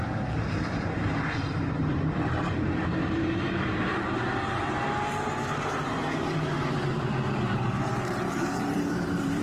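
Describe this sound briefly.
A pack of modified race cars running laps on an asphalt short track, several engines blending together, their pitch swelling up and falling away over and over as the cars come through the turns and down the straights.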